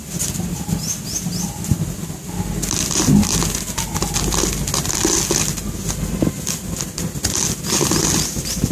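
Fingers crushing and rubbing balls of slate pencil into powder on a sheet of paper: gritty crumbling and scratching with the paper crinkling. It starts about three seconds in and comes in irregular bursts.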